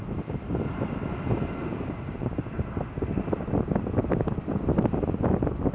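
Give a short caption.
Gusty wind buffeting the camera microphone, crackling and rumbling in uneven gusts, over a faint steady hum from a distant Airbus A330 jet on final approach.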